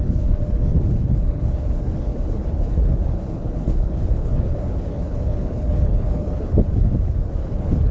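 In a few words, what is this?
jet engine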